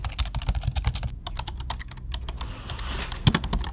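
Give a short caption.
Typing on a computer keyboard.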